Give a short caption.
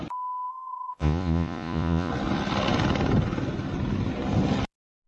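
Two steady censor bleeps.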